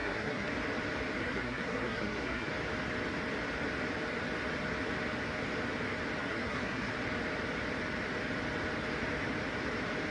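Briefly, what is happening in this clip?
Steady mechanical hum and hiss with a constant mid-pitched tone running through it.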